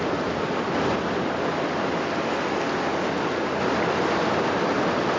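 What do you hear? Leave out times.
Steady rushing and splashing of an inland motor cargo ship's bow wave and wash as the vessel passes close by.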